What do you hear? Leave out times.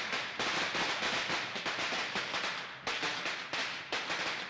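Firecrackers going off in a fast, dense, continuous crackle of sharp bangs, broken by a few brief pauses.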